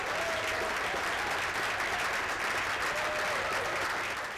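Theatre audience applauding, a dense and steady clapping with a voice or two calling out faintly; it cuts off suddenly at the end.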